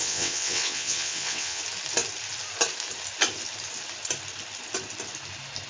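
Chopped onion sizzling in hot oil in a black kadai, at the light first frying, while a metal spatula stirs it with several sharp clicks and scrapes against the pan. The sizzle slowly fades.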